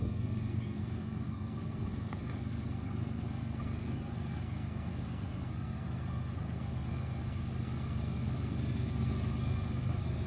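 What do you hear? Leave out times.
Diesel locomotive engine running with a steady, deep drone that holds its pitch and grows gradually louder as it approaches.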